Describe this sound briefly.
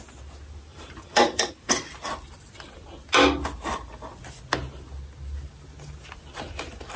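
Hand-handling noises as a motorcycle stator's wiring lead and plug are fed back through the frame: soft rubbing with a few sharp knocks of cable and parts against metal.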